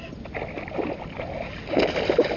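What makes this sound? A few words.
fish splash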